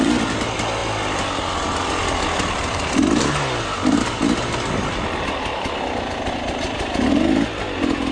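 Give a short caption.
KTM enduro dirt bike engine revving up and down in short throttle bursts, again and again, as it is ridden slowly over rocks.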